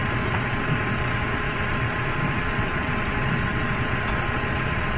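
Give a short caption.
Steady background hum and hiss with several fixed tones, and a few faint clicks now and then.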